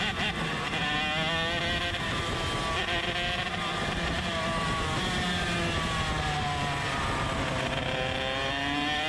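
Onboard sound of a ROK shifter kart's 125cc two-stroke engine running hard. Its pitch climbs and falls several times as the kart accelerates out of the corners and slows for the next.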